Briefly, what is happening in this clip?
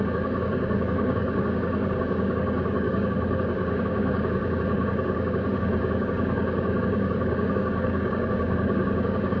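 Triumph Sprint's three-cylinder engine idling steadily while the motorcycle stands still.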